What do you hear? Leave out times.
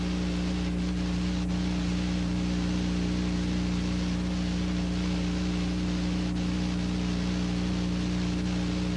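Steady electrical hum under an even hiss, with a few faint clicks: a noise-only soundtrack with no other sound.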